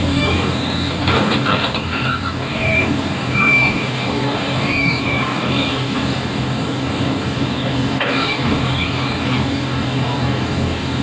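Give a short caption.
Kobelco hydraulic excavator working.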